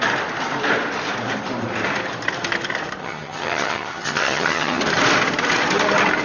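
Stiga Play Off rod hockey game in play: rapid, irregular clicking and clattering of the metal control rods and plastic players hitting the puck, louder from about four seconds in.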